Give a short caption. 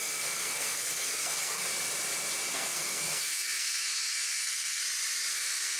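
Steam locomotive Energie 507 hissing loudly as it vents steam from the drain cocks around its cylinders, with a steady high whistling tone running through the hiss.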